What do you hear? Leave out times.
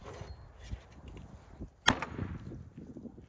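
Cleaver chopping through raw beef legs on a wooden board: about ten heavy, irregularly spaced thunks, several of them with a short metallic ring.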